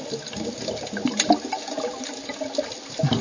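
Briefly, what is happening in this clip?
Scuba diver's regulator breathing underwater.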